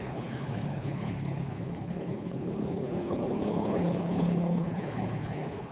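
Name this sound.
engine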